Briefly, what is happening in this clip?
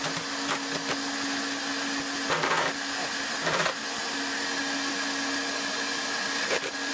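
A steady machine hum with two constant tones.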